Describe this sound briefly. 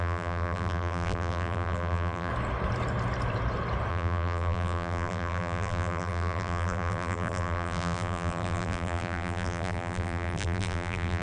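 The Kern River running low and shallow over rocks: a steady rush and trickle of flowing water, with a few brief faint ticks scattered through it.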